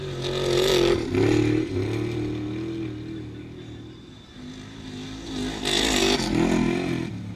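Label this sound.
race vehicle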